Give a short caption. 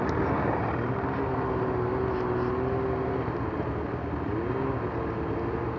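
Snowmobile engine running steadily at a low speed.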